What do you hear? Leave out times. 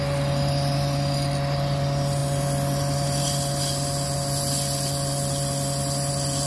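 Ford F-450's V8 diesel engine running steadily with its belt-driven hydraulic pump working under load as the flow tester's valve raises the system pressure toward 1000 psi: a constant mechanical hum and whine.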